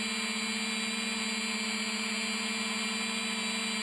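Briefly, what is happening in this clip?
3DR Iris+ quadcopter's four electric motors and propellers running in flight, heard from the camera on the drone: a loud, steady buzzing hum over a rush of air.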